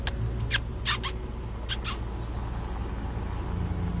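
Steady road-traffic rumble, with a vehicle growing louder near the end. About six short, sharp high-pitched ticks come in the first two seconds.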